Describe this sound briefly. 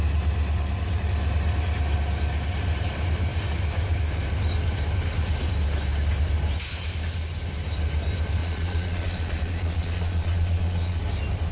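Freight train rolling past close by: a steady rumble of steel wheels on the rails with clickety-clack over the joints and a thin, steady high-pitched wheel squeal.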